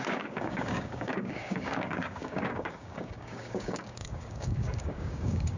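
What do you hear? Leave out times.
A bungee cargo net with metal carabiners is dragged and handled over a loaded pickup bed, giving rustling with scattered clicks and clinks.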